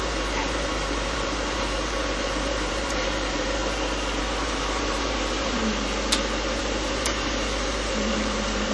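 A steady mechanical whir with a constant low hum underneath, with two short low tones about six and eight seconds in.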